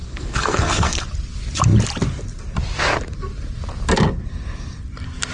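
Irregular knocks and bumps on a kayak on the water, about one a second, the heaviest about one and a half and three and a half seconds in.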